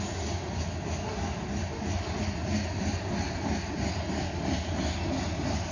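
Covered hopper cars of a long freight train rolling past at close range: a steady rumble of steel wheels on the rail with an even, repeating clatter.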